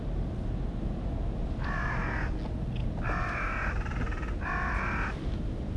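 An orange-and-white cat meowing three times, short calls about a second apart, the second running into a brief rattling sound.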